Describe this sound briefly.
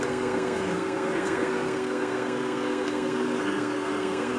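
A Robo 3D desktop 3D printer running a print.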